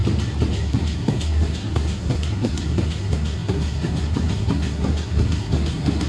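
MF-ATM900 automatic double-sided tape pasting machine running: a steady low hum with a fast, even clatter of clicks from its feed mechanism.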